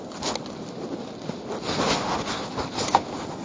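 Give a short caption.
Rustling and scuffing of clothing rubbing against the camera as it is handled.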